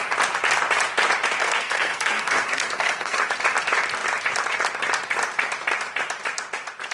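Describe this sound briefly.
Applause.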